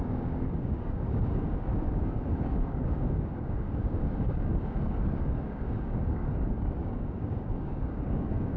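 Motorcycle riding along at steady speed, its engine running under a steady rush of wind on the helmet-mounted microphone.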